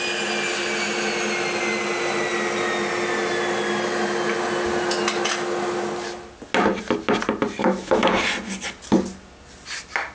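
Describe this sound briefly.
Table saw running and cutting finger joints in wood with a box joint jig.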